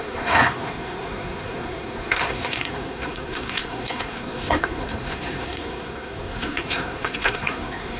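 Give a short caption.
Irregular small clicks, taps and light scrapes from fingers working at a diecast metal model aeroplane, with quieter stretches in between.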